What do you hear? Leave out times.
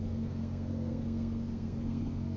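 Yamaha MT-07's 689 cc parallel-twin engine running steadily under way.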